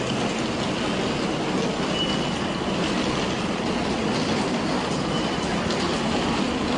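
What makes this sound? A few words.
subway station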